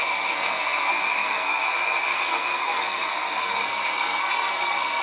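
Model freight train running on the layout track: a steady whir of the cars rolling along the rails, with no change in pace.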